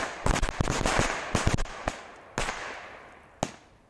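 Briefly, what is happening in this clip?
A string of smoky Korsar 1 firecrackers going off.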